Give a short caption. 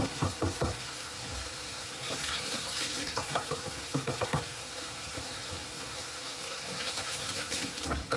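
Tap water running into a kitchen sink while pointed pepper halves are rinsed clean of their last seeds. Several bursts of quick knocks come from the peppers being handled.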